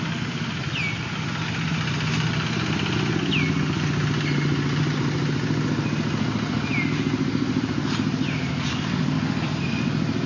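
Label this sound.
vehicle engine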